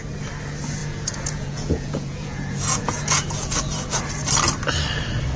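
Scrapes and light knocks of a knife cutting up a raw hilsa fish, over a steady low hum.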